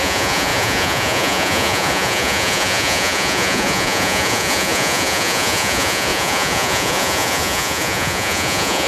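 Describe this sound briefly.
Small waves breaking and washing up a flat sandy beach.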